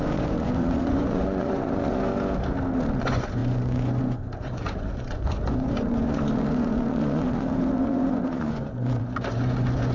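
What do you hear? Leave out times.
Rally car engine heard from inside the cabin, revving up and dropping back over and over through gear changes under hard acceleration on a gravel stage. Gravel pings and rattles against the car's underside throughout.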